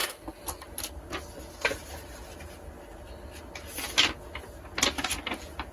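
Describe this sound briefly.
Paper sheets rustling and crinkling as they are handled, in short scattered spells with a few light clicks, over a faint steady low hum.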